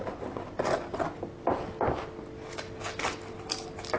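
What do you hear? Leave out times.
Handling of a Leatherman Tread bracelet multitool and its packaging: scattered light clicks and short rustles as the box and plastic wrapper are handled and the bracelet is pulled from its box insert, its metal links clicking against each other.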